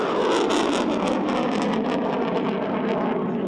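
Solid-fuel motor of a Ukrainian Vilkha guided rocket at launch: a loud, steady roar with crackling, which thins out near the end as the rocket climbs away.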